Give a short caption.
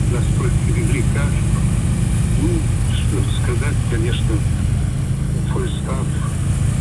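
Big touring motorcycle's engine running at low parade speed, a steady low drone.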